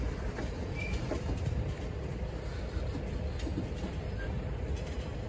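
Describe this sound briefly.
Freight cars rolling slowly past in a steady rumble of steel wheels on the rails.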